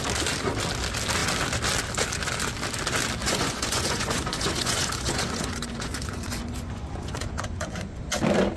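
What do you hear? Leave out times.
Small clicks and knocks of things being handled on a camp table.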